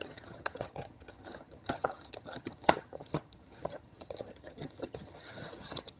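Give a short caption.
Box cutter slitting packing tape on a cardboard box, with scattered scrapes, clicks and rustles as the box is handled and turned.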